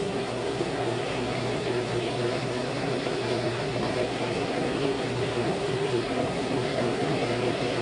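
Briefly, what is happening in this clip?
Steady rushing noise of an approaching aircraft over a low steady hum, growing gradually louder throughout.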